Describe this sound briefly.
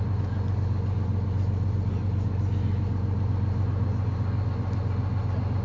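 Tour boat's engine idling at the dock: a steady low drone.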